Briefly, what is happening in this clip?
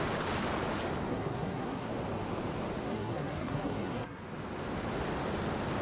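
Ocean surf.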